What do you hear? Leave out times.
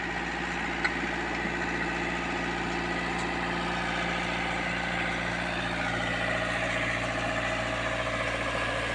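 SDLG crawler excavator's diesel engine running steadily as the machine digs.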